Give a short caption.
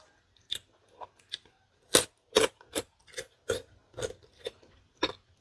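Close-miked chewing of fresh green tamarind pods, with many sharp, irregular crunches and mouth clicks.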